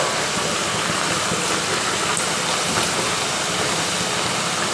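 Hot oil sizzling steadily around thattu vadai discs deep-frying in a kadai, with a light click near the start.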